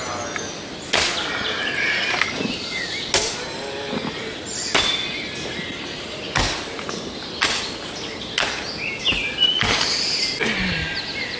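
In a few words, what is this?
hoe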